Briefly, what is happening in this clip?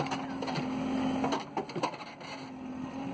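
JCB backhoe loader's diesel engine running hard as the machine levers itself out of deep mud with its backhoe arm and front bucket.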